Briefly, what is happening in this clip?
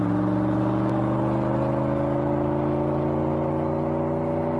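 Car engine accelerating, its pitch climbing steadily.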